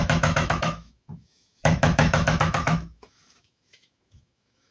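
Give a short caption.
Hand chisel paring out the recess for a door latch striking plate in a poplar door jamb, scraping across the wood.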